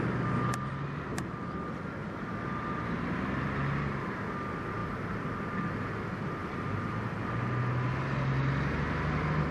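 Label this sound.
semi truck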